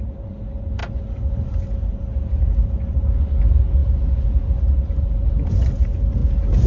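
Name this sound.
truck engine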